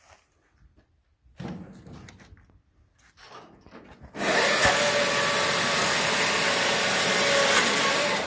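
Scheitfix 25 firewood saw cutting through a log: loud sawing starts suddenly about halfway through, runs steadily with a steady tone in it for about four seconds, and tails off near the end as the cut finishes.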